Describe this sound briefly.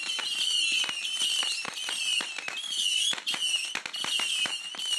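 Ground fireworks going off.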